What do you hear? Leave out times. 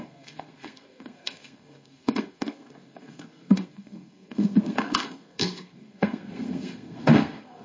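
Irregular knocks, taps and rustles of dolls and toys being handled and moved about.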